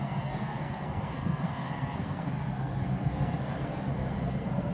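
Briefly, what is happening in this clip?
Large helicopter flying low overhead, its rotors and engines running steadily.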